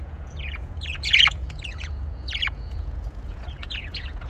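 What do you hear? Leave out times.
Budgerigars chirping.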